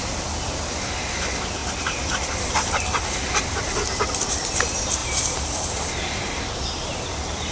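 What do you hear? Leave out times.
Dogs panting and sniffing, with a scatter of short rustles and clicks.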